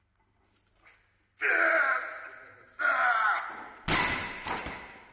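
Two loud yells of effort, then a 210 kg strongman log dropped from overhead onto the floor, landing with one heavy thud about three and a half seconds in and ringing out over about a second.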